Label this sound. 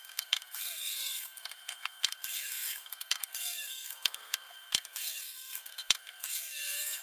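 track saw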